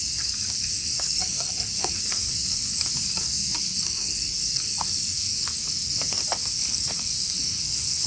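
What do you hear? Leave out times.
A steady, high-pitched chorus of insects runs throughout. Scattered light clicks and knocks of tableware being handled come over it.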